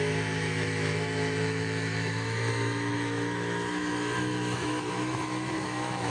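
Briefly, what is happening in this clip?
Economy hot rod pulling tractor's 600-cubic-inch, single-carburetor engine at full throttle under the load of a pulling sled.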